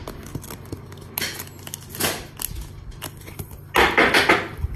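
A trading card slid into and handled in a hard clear plastic card case: soft plastic rustles and light clicks, then a louder run of plastic clacks and rustling about four seconds in.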